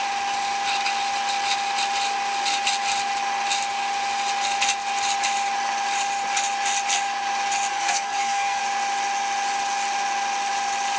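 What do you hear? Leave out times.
Wood lathe running while a turning tool cuts a wooden handle blank: a steady motor whine under the rough, scratchy hiss of the tool shaving wood.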